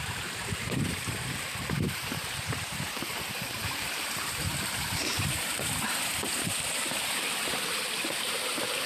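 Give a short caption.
Shallow mountain stream running over rocks, a steady rushing trickle. A few low thumps and knocks sound over it.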